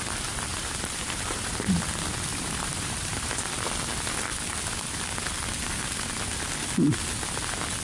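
Steady rain falling on a lake's surface: an even hiss with many scattered tick-like drops. A brief low-pitched sound stands out about three quarters of the way through, with a fainter one earlier.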